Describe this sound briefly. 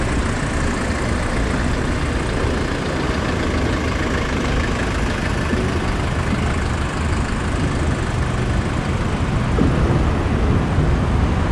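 Road traffic on a city street.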